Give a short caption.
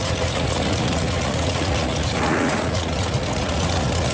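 Early Chevrolet Corvette drag car's engine running loud and steady at the starting line.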